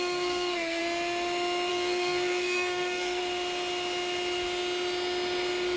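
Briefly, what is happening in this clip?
A household appliance's electric motor running steadily at a high whine with a rushing air noise.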